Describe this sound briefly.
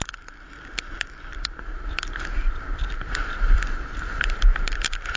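Wooden volcano board sliding fast down loose volcanic gravel, a steady scraping hiss with scattered sharp clicks of stones and grit striking the board. Wind buffeting the camera's microphone adds a low rumble.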